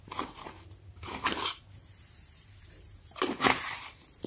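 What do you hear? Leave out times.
Plastic crackling and crunching as a small plastic tub of polystyrene foam beads is opened and handled, in several short bursts, with a soft hiss of foam beads being poured out between them.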